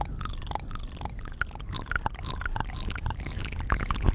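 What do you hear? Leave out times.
3D ASMR mouth sounds: rapid wet clicks and smacks of the lips and tongue. They start faint and thin.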